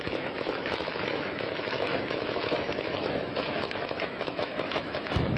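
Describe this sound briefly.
Gunfire from live rounds: many sharp shots in quick, irregular succession over a steady din.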